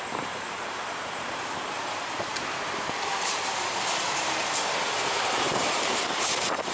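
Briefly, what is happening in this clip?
Steady noise of semi trucks idling and moving around a truck-stop fuel island.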